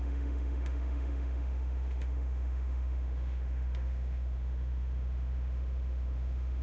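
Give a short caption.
The catamaran's motor running steadily as the boat motors along: a constant low drone with a steady hum of several tones above it that does not change.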